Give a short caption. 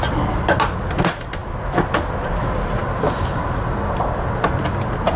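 Hard plastic clicking and knocking as the hose cover is pressed back into place on a Hoover upright vacuum cleaner's housing.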